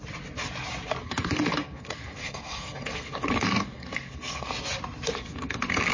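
Cardboard box of Cream corn starch being gripped and pressed, the cardboard rubbing and scratching, with a quick run of crunchy clicks about one and a half seconds in as the packed powder is squeezed.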